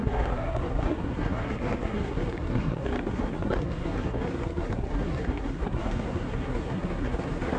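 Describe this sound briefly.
Engine and road noise of a moving bus, heard from a window seat, loud and continuous.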